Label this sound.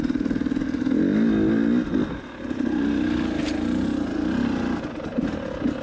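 dirt bike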